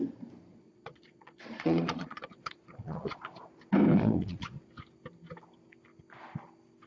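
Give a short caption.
Kittens jumping and landing on cat furniture: a few dull thumps.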